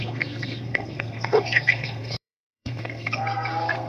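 Hens pecking grain off a stone slab, a quick, irregular patter of beak taps, while puppies feed alongside. A drawn-out wavering animal call comes about three seconds in, and the sound drops out briefly just before it.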